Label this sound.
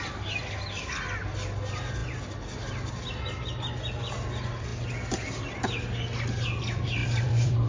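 bird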